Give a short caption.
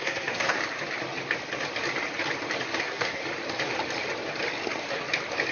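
Coconut cream simmering in a metal pot, bubbling with a steady fine crackle as it reduces to the stage where its oil separates, for Thai green curry.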